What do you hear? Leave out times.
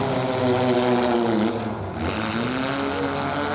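Demolition derby compact trucks' engines revving hard.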